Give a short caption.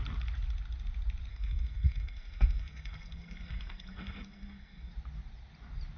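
Slingshot shot.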